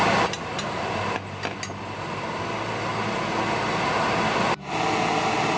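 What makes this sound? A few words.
frying food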